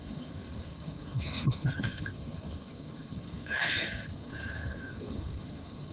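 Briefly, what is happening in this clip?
Crickets chirping in a steady, high-pitched evening chorus.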